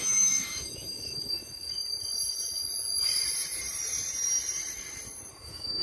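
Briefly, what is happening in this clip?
Dead Bombardier MR-90 EMU commuter cars rolling past unpowered in a freight move, their wheels rumbling on the rails, with high-pitched wheel squeal on the curve that comes and goes several times as the cars pass.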